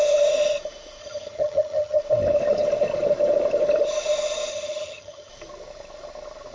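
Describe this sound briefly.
A scuba diver breathing through a regulator underwater: hissing inhalations and gurgling bursts of exhaled bubbles, about four breaths.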